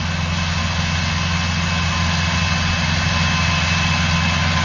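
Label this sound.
tractor engine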